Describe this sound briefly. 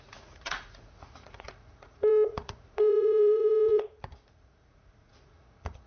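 A call being placed on a corded desk telephone.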